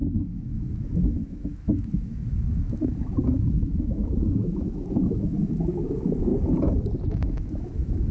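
Muffled low rumble of water rushing past an underwater camera housing while swimming, with a few faint clicks.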